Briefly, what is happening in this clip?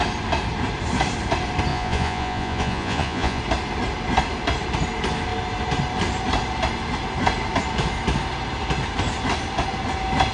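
Passenger coaches rolling past at speed, their wheels clacking rhythmically over rail joints above a steady rumble.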